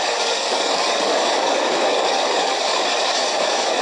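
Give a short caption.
Fireworks display going off in a dense, steady barrage, heard as an even rushing noise without separate bangs standing out.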